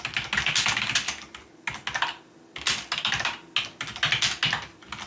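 Typing on a computer keyboard: quick runs of keystrokes, with a short pause about one and a half seconds in.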